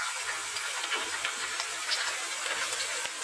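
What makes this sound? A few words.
frying food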